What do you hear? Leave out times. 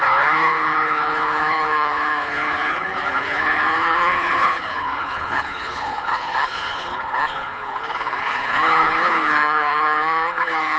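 Motocross motorcycle engine revving up and dropping back again and again as the bike accelerates, shifts and slows around a dirt track, heard close from the bike.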